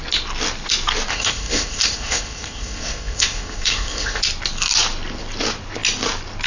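Crisp raw cucumber stick being bitten and chewed close to the microphone: a run of irregular crunches, several a second.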